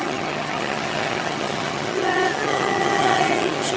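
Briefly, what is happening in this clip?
Ocean surf breaking and washing up a sandy shore, a steady rushing. Over it a voice hums a slow tune in long held notes that come and go, with a wavering at the ends of some notes.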